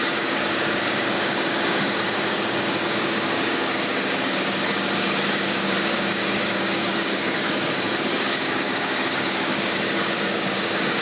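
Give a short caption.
Large inboard marine diesel engines running steadily, heard from inside the engine room: a loud, even drone with a steady high whine above it.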